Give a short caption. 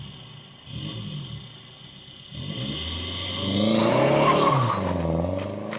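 Hyundai Verna 1.6 CRDi four-cylinder turbodiesel revved repeatedly while stationary, heard at the tailpipe through its performance downpipe and race muffler. The car runs a Stage 2 remap.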